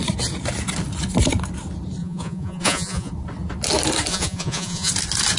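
Foil Pokémon booster pack wrappers crinkling and rustling as packs are handled and opened, with a soft knock about one and a half seconds in and a louder burst of crinkling about four seconds in.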